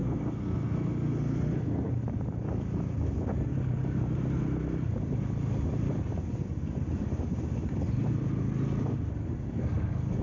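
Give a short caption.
Motorcycle engine running steadily while riding.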